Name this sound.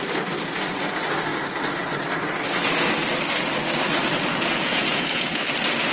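hail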